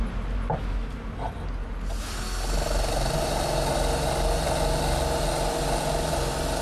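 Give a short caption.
An engine running steadily at idle.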